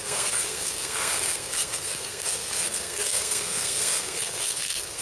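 Irregular scraping and rustling as a hunting knife and gloved hands work at a deer carcass's hide and fur during field dressing, with a sharp click near the end.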